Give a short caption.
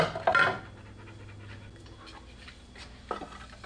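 Wooden axe handles and heads knocking and clattering against a wooden two-by-six rack as axes are set into it, in irregular sharp knocks. A dog pants throughout.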